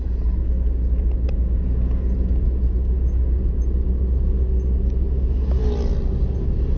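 Steady low rumble of a car's engine and tyres, heard from inside the cabin while driving along a road. About five and a half seconds in there is a brief swell of hiss with a wavering tone.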